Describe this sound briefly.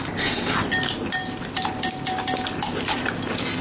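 Cutlery clinking and scraping against plates and bowls while people eat, in many small irregular clicks.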